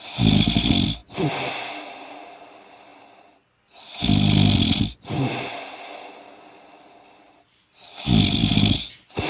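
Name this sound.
snoring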